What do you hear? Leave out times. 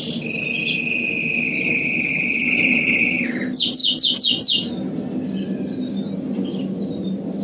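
Hybrid male canaries singing hard, in breeding condition: long held notes and fast trills and rolls.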